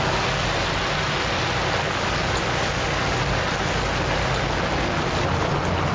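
Hot oil in a commercial deep fryer sizzling and bubbling steadily around whole chickens, with a low steady hum underneath.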